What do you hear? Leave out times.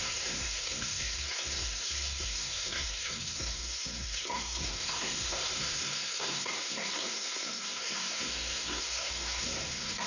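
Sliced onions and green chillies sizzling in hot coconut oil in a stainless steel pressure cooker, stirred with a metal slotted spoon that clicks against the pot.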